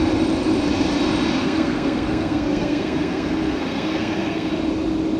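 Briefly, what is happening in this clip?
Jet engines of a departing Boeing 767-300F cargo plane, a dense steady noise with a low hum and a high whine.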